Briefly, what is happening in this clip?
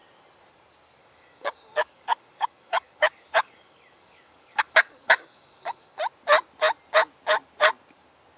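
Wild turkey calling.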